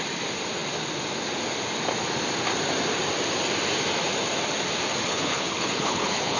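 Steady rushing noise, with a motor scooter's engine faintly coming closer in the last second or so.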